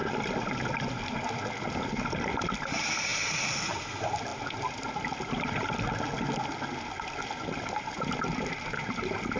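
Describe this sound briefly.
Scuba diver breathing through a regulator underwater.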